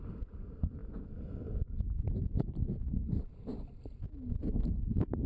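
Muffled underwater sound from a submerged waterproof camera in lake water: a dense low rumble of moving water against the housing, with irregular clicks and knocks from the camera being moved about.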